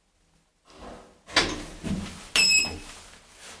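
Elevator's automatic car door opening after the car stops at the floor: after a near-quiet second comes a rising slide with clunks of the door mechanism, and a brief high ringing tone about halfway through.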